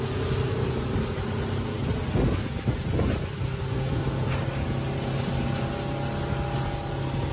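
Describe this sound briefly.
Motorboat engine running steadily with the boat underway at speed, over the rush of water from the hull and wake.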